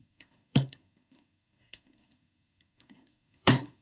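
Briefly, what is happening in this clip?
Packing tape being picked at and peeled off a cardboard box. A few scattered clicks and taps come first.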